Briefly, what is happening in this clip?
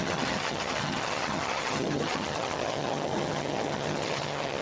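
Torrential cloudburst rain and gale-force storm wind as one dense, steady roar, with heavy wind buffeting on the microphone.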